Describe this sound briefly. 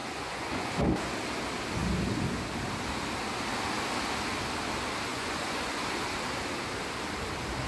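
Heavy rain on a tin roof, a steady loud hiss. Low rumbles of thunder come and go several times.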